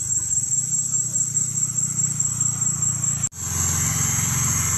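Steady high-pitched drone of an insect chorus, cricket-like, over a low hum of a distant motor vehicle. The sound cuts out for an instant about three and a half seconds in, then carries on.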